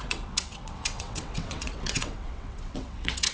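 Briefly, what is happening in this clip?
Irregular small clicks and taps of hands and metal parts working at a nut on the 3D printer's belt tensioner, which is stuck and won't come undone.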